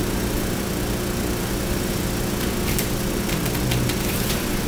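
Twist-to-tighten tension curtain rod being turned tight against the walls: a run of short clicks and creaks about three to four and a half seconds in. Under it a steady low background hum runs throughout.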